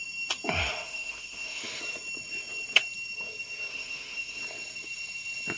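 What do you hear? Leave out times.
Mouth and hand sounds of a person eating rice and noodles by hand.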